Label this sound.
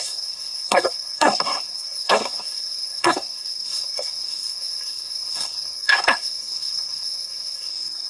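cleaver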